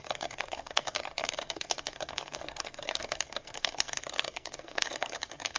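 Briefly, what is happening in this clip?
Topre-switch keyboard in a TAYCAN by DN case with an aluminum plate being typed on fast and steadily, a dense run of keystrokes.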